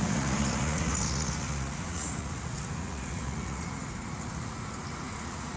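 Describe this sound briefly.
Road traffic on a wet road.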